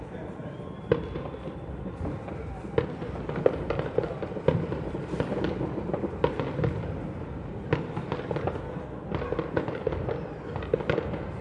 Lisbon, Portugal - Countdown to new year 2016, Lisbon
Sounds of the neighbourhood, countdown to new year 2016 and fireworks.